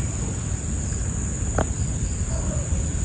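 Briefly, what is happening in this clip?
Insects shrilling steadily at one high pitch.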